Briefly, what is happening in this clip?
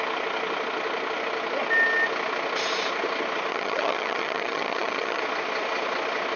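An engine running steadily at an even speed.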